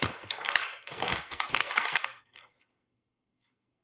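Clear plastic pouch crinkling as it is turned over in the hands: a dense run of sharp crackles lasting about two seconds that then stops.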